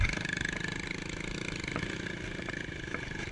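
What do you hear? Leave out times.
Dirt bike engine running while riding, heard from a camera mounted on the bike, with many sharp knocks and rattles along the way.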